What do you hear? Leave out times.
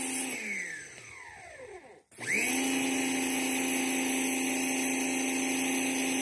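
Pressure washer motor starting with a rising whine, running steadily.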